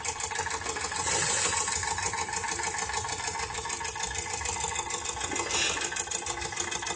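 Wilesco D455 model live steam engine running fast and faint, a quick even mechanical patter over a steady hiss, with a brief louder hiss about a second in.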